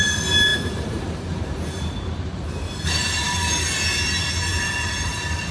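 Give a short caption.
Freight train cars rolling through a grade crossing: a steady low rumble of wheels on rail.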